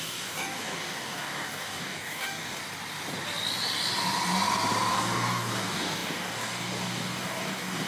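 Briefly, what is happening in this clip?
Fire engines passing one after another at slow speed, their diesel engines running.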